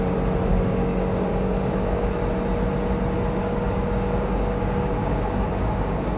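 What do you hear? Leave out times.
Trabant 601's air-cooled two-stroke twin engine running steadily while driving, heard from inside the cabin with road noise.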